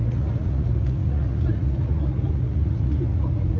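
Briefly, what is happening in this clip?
A steady low mechanical hum, like a running engine, with faint voices in the background.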